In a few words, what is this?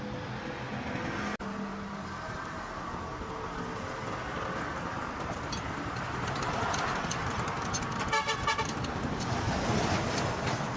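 hammer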